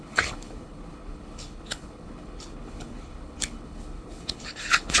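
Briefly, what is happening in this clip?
Sheets of a patterned scrapbooking paper pad being turned one by one: faint, scattered crisp paper flicks and snaps.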